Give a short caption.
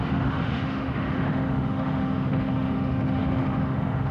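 Robinson R44 helicopter flying low and turning: the main rotor beats in a fast, steady pulse over the hum of its piston engine.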